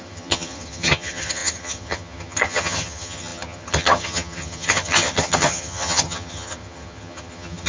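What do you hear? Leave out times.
A plastic CD jewel case and its paper booklet being handled by hand.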